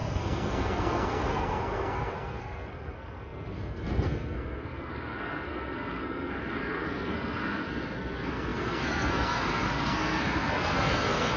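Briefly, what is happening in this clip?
Jet airliner engines roaring as a plane passes low, the rumble swelling and easing.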